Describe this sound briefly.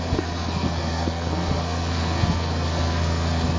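White Field Boss 2-135 tractor's eight-cylinder diesel engine idling steadily.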